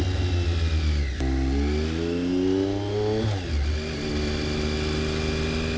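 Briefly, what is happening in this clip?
Triumph Speed Triple 1050's inline three-cylinder engine through an SC Project S1 titanium slip-on exhaust, heard up close at the exhaust while riding. The engine pulls through the gears: pitch climbs steadily in each gear and drops at each shift, repeatedly, with brief off-throttle breaks between pulls.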